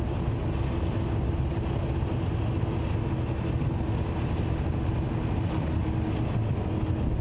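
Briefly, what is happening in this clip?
Mercedes Actros lorry driving at steady speed: a low, unchanging engine drone with tyre and road noise, heard from the cab.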